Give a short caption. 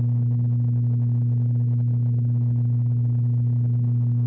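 Steady, loud drone of an ATR 72-600's Pratt & Whitney PW127M turboprop and six-blade propeller at takeoff power, heard inside the cabin beside the engine.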